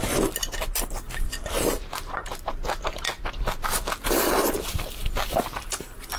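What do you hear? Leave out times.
Close-miked eating sounds of a person slurping and chewing noodles: a steady run of wet mouth clicks and smacks.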